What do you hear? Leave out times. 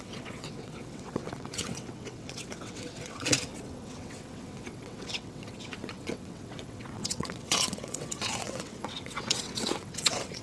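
Crispy fried chicken being bitten and chewed close to the microphone.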